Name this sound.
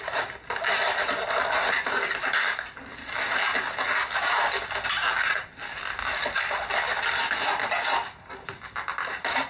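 balloon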